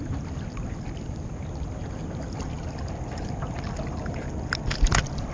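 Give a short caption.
Wind rumbling on the microphone with water lapping at a small boat.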